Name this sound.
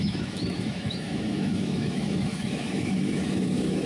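traffic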